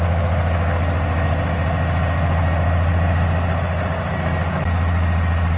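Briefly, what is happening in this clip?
Komatsu D58P crawler bulldozer's diesel engine running steadily under load as the blade pushes a pile of dirt, a deep hum with a thin steady whine above it.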